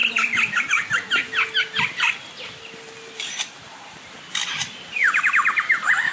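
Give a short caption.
Lyrebird calling.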